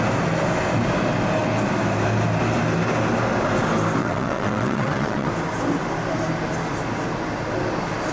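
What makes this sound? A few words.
background noise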